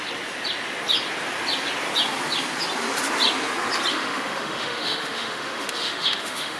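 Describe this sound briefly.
Steady outdoor chirping.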